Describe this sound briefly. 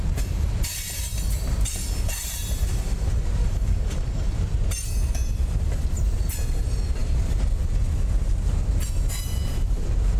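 Norfolk Southern freight train's tank cars and boxcars rolling past with a heavy steady rumble and clicking wheels.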